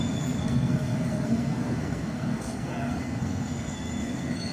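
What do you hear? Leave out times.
Metropolitan line S8 Stock Underground train running along the platform: a steady rumble of wheels and traction motors.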